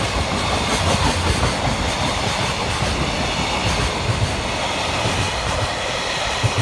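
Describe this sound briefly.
A long freight train of container flat wagons rolling past at speed: a steady rumble of steel wheels on rail with irregular clickety-clack as the wheels cross rail joints.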